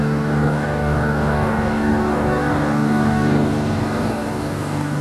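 Steady mechanical hum of a car wash's machinery next door, with several held tones. It swells slightly about three seconds in and eases after.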